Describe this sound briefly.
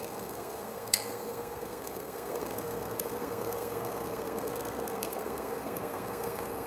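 A pan heating on an induction cooktop gives a steady hum with a soft sizzling hiss.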